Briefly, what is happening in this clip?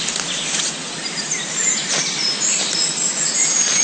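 Forest ambience.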